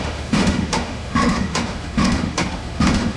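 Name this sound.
pile driver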